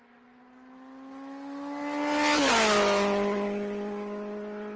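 Electric treadmill motor running with a steady hum that grows louder, drops in pitch about two and a half seconds in, then cuts off suddenly near the end.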